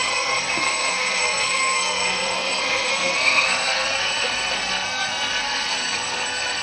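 Hydraulic system of a 1/12-scale metal RC excavator with a double pump running: a steady high whine from the pump and motors as the upper body swings round. One tone in the whine rises in pitch about two and a half to three and a half seconds in.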